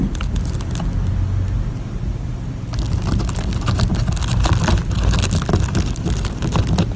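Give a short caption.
Budgerigar pecking at bubble wrap.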